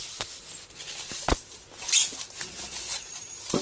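Plastic bag crinkling and rustling as it is pulled off a boxed water pump, with a knock about one and a half seconds in, a loud crackle of plastic just after it, and another knock near the end.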